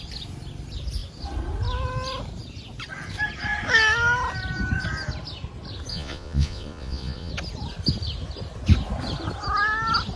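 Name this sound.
rooster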